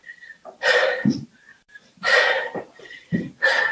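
A person breathing hard through a microphone from the exertion of lunges. There are three heavy breaths, about a second and a half apart.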